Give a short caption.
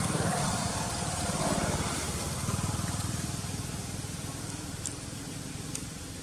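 A motor engine running nearby.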